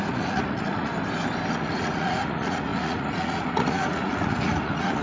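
XCMG crawler excavator's diesel engine running steadily while the boom swings with the bucket raised.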